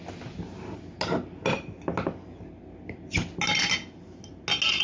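Glass Ball mason jar being opened by hand, its metal screw band and lid unscrewed and lifted off: a string of sharp clicks and clinks of metal on glass, then two short bursts of scraping clatter in the last second and a half.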